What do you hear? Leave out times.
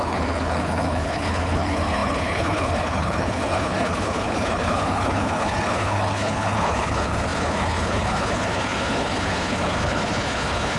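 Class 66 diesel-electric freight locomotive, its EMD two-stroke diesel under power as it pulls away with a container train. Its whine rises slowly as it gathers speed while the container wagons roll past, and two short high hisses come later on.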